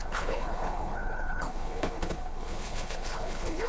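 Car engine idling, a steady low rumble heard inside the cabin, with a few clicks and one short high beep a little after a second in.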